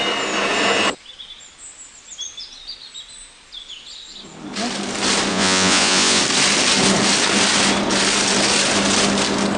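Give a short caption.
Electric stand mixer with twin beaters beating choux pastry dough.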